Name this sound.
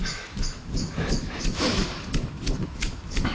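dog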